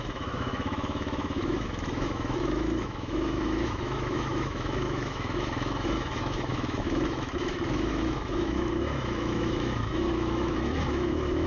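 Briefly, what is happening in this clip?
Single-cylinder four-stroke enduro dirt bike engine running under load on a trail ride, its note rising and falling as the throttle is worked.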